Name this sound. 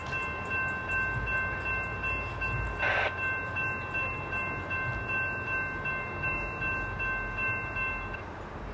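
train horn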